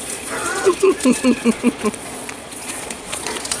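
A person laughing in a quick run of short bursts, about half a second to two seconds in, then quieter.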